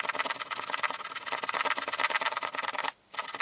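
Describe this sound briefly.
A coin scratching the gold scratch-off coating from a card postcard, in fast back-and-forth strokes.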